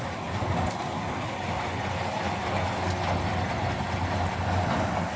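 Heavy engine of an old lattice-boom crawler crane running steadily, a low rumble that gets louder about half a second in as it works.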